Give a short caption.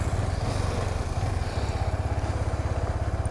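Motorcycle engine idling with a steady, rapid, even beat.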